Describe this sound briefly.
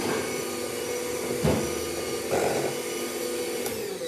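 Electric hand mixer running steadily, its beaters churning cupcake batter in a bowl.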